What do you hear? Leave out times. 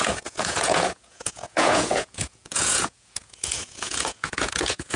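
Cardboard and plastic doll packaging being torn open and crinkled, with scratching and sharp clicks.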